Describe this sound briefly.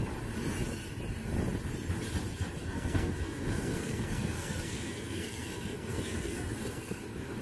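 Coal gondolas of a freight train rolling steadily past, the steel wheels rumbling and clattering on the rails.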